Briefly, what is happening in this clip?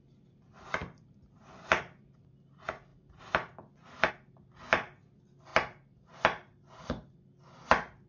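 Kitchen knife chopping strawberries finely on a wooden cutting board.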